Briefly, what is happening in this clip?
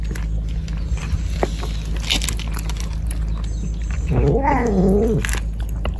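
Two cats eating close up: wet lapping and smacking at wet cat food and crunching of dry kibble, a dense run of small clicks.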